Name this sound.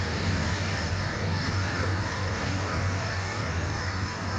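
diesel locomotive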